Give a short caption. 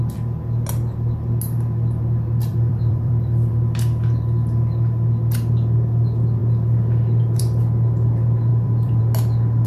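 A steady low mechanical hum that slowly grows louder, with scattered light clicks from eating honey off a metal spoon.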